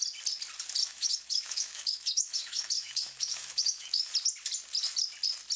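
Pacific parrotlet chirping rapidly, a continuous stream of short high chirps several a second, with a plastic bag crinkling underneath.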